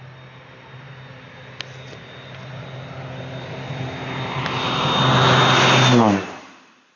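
Air Tractor crop-spraying plane making a low pass: the engine and propeller grow steadily louder as it approaches, and the pitch drops as it passes close by. The sound then cuts off abruptly about six and a half seconds in.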